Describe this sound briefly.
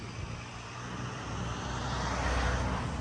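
Vehicle noise.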